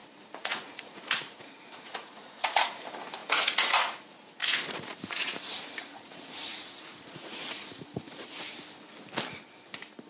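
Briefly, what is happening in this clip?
Rustling and crinkling handling noises with scattered knocks and clatters, in a small room.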